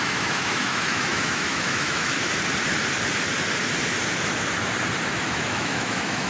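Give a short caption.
River rapids rushing over rocks: a loud, steady, even roar of whitewater.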